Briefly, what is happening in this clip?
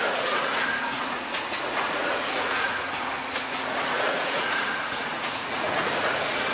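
Vertical form-fill-seal packing machine running while bagging potato chips: a continuous mechanical clatter of rapid clicks.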